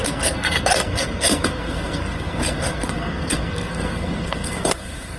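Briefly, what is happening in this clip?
Light metal clicks and clinks of a camping kettle's handle and lid being handled on a steel fire grill.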